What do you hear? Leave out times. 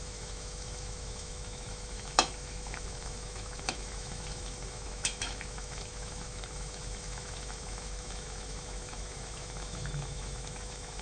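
Urad dal vadas deep-frying in hot oil in a kadhai, a steady bubbling sizzle with a faint steady hum underneath.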